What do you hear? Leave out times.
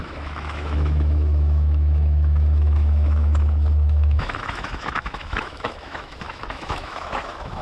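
Mountain bike descending a trail, heard from a camera on the rider.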